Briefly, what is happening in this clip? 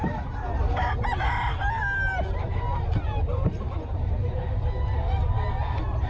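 Gamecock roosters crowing several times and clucking, over background chatter and a steady low rumble.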